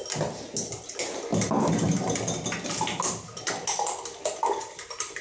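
Fork beating an egg in a small glass bowl: quick, irregular clinks and taps, with a louder thump about one and a half seconds in.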